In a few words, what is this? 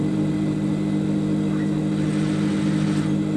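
electric hum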